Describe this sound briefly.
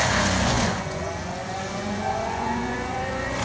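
A diesel ASV compact track loader runs a Gyro-Trac 500 HF mulching head that shreds palm trees, with the engine note rising and falling under load.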